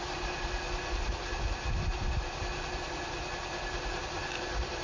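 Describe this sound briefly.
Steady low mechanical rumble and hum in the background.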